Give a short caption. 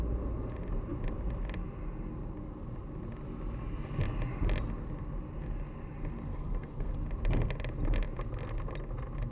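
A car driving in city traffic, heard from inside its cabin.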